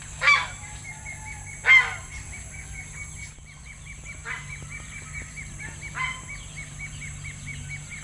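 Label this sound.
poultry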